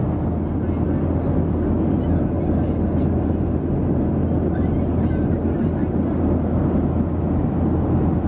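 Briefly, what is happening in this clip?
Steady cabin noise inside a Boeing 737-700 airliner: a constant loud roar with a low hum underneath, with passengers' voices murmuring in it.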